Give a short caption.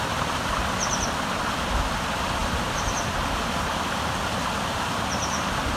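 Sespe Creek, a mountain stream, running over rocks with a steady, even rush of water. A bird gives short high chirps now and then through the first two-thirds.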